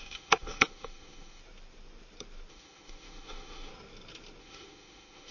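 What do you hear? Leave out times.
Wind and sea noise aboard a sailing yacht under way in rough water, with sharp knocks.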